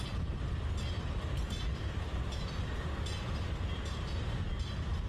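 Diesel locomotive rumbling steadily, with no break in the sound.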